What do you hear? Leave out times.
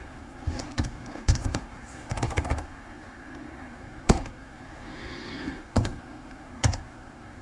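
Computer keyboard typing: irregular keystrokes in short runs with pauses between.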